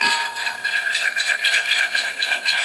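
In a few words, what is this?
spoon stirring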